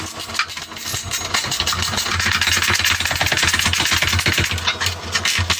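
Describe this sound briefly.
A hand-held power tool running in long bursts while the steel handrail is bolted in place, with sharp metal knocks and clicks in between.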